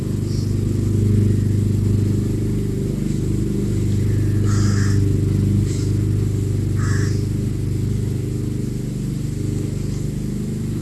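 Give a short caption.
Steady low drone of distant lawn mowers, with a few faint short hisses.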